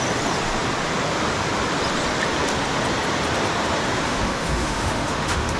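Steady rush of a mountain stream's flowing water, with a few faint light ticks in the second half.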